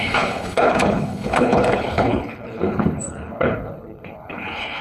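A run of sharp knocks and clicks, about four strong ones spread over the first four seconds, like something hard being handled.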